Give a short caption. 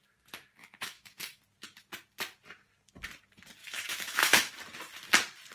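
A parcel's tape-and-plastic wrapping being slit with a knife: scattered sharp crackles and pops.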